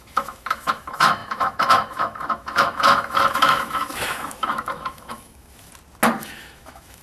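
Metal safety cap being unscrewed from the fill port of an L160 hydrogen welding machine: a quick run of small clicks and scrapes for about five seconds, then one sharp knock about six seconds in.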